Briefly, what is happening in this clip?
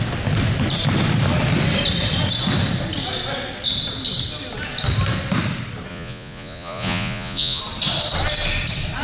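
Live high-school basketball game sound in an echoing gym: a basketball dribbling and bouncing, sneakers squeaking on the hardwood, and players' and spectators' voices.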